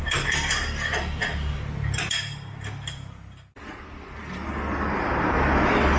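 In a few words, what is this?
hand tool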